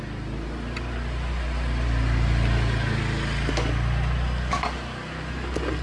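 A low engine hum that swells to a peak about two and a half seconds in and then fades, as of a motor vehicle passing. Two sharp plastic clicks come about four and a half and five and a half seconds in as the speaker case is handled.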